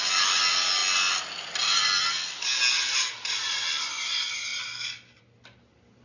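Harsh rasping of metal being sawn or filed, in several long strokes with short breaks between them, stopping abruptly about four and a half seconds in.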